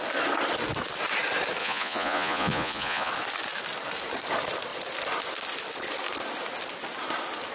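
Hand-made stick-bundle torch burning close by, its flame crackling with dense, irregular pops. The crackling thins out near the end.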